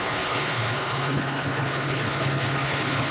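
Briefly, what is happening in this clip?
Pressure washer running, its lance jetting water onto stone patio slabs.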